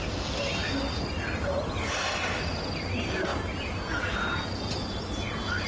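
Outdoor rural ambience: small birds chirping in short repeated calls over a steady low hum, with a brief rush of noise a little after two seconds and a single click about three seconds in.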